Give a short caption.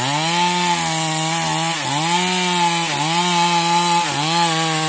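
Stihl two-stroke chainsaw running and cutting into the base of a standing tree trunk.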